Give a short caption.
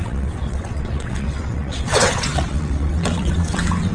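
Pool water sloshing and splashing around a person squatting waist-deep.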